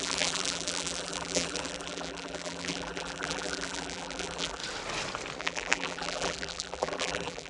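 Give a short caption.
Tyres of a 1/10-scale Traxxas TRX-4 RC crawler crunching and clattering over loose river stones and gravel, a continuous crackle full of small pebble clicks. A faint whine from its electric motor and gearbox comes and goes under it.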